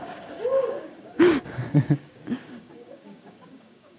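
Scattered audience laughter with a louder outburst about one and a half seconds in, dying away after about three seconds.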